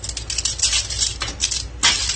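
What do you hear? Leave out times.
Aluminium foil crinkling and rustling as a rack of rubbed ribs is handled and lifted off a foil-lined tray, with two sharper crackles.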